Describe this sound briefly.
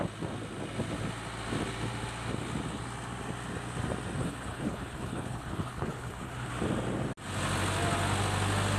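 A jeep's engine runs steadily while the vehicle is driven, with frequent light rattles and knocks from the body, heard from aboard.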